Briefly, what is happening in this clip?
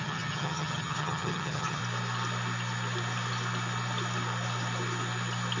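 Aquarium pump running: a steady low hum over an even hiss of moving water.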